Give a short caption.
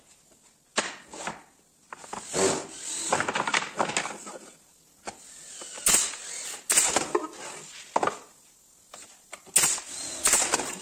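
Pallet-wood boards handled and knocked together on a work surface, with irregular sharp cracks from a nail gun firing into the joints of a wooden frame, and boards scraping as they slide.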